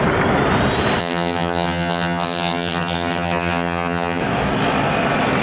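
Steady rumble of an aircraft passing overhead, with a faint high whine that rises about half a second in, holds for a couple of seconds and fades.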